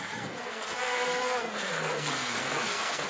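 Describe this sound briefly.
Small four-cylinder rally cars revving hard past the camera one after another on a gravel stage. The engine note climbs and drops again and again as they shift gears and lift off, and the tyres rush on loose gravel.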